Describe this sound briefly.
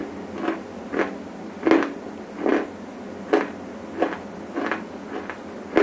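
Dry edible clay chewed close to the microphone.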